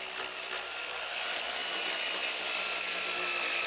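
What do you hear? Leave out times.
Dual-action (DA) sander running against the car's metal roof panel, feather-edging the paint around bare metal.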